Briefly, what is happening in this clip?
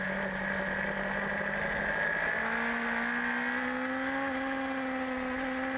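Racing superbike's engine heard from the bike itself at racing speed. Its pitch climbs under hard acceleration and sinks as the rider brakes and shifts down, several times over, with wind rushing over the camera microphone.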